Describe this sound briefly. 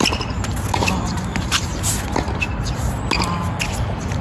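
Tennis ball struck back and forth with rackets in a volley rally at the net.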